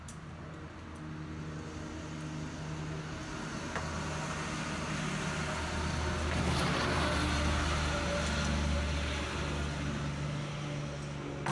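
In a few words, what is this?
car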